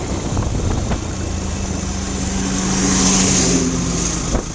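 Yamaha motorcycle engine running with wind and road noise while riding at about 50 km/h. A car passes close alongside about three seconds in, swelling the hiss and engine hum briefly.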